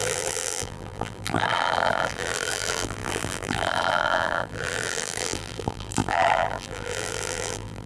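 A person breathing hard through the mouth after eating an extremely spicy chili chip: a run of loud, noisy breaths in and out, each about a second long, from the burn in the mouth.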